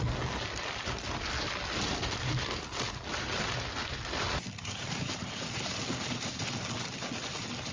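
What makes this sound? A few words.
plastic gloves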